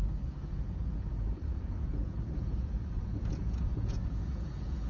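Wind buffeting the phone's microphone: a loud, uneven low rumble that rises and falls with the gusts.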